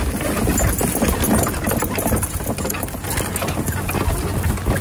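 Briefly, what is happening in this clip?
Horse's hooves clip-clopping over grass and dirt as it pulls a two-wheeled driving cart, with the cart's wheels and frame rumbling and rattling along.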